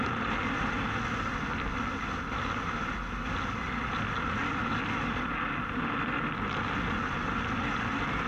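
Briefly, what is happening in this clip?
Onboard sound of a Yokomo DRB Hyper electric 1/10 RC drift car running on asphalt: a steady rushing noise from its drivetrain and tyres, with a few sharp knocks along the way.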